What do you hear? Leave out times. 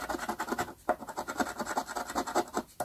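A coin scraping the latex coating off a paper scratch-off lottery ticket in quick back-and-forth strokes.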